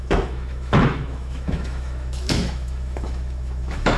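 Footsteps thudding on the worn plank floor of a truck semi-trailer, about five heavy steps. The boards are worn out and need re-laying. A steady low hum runs underneath.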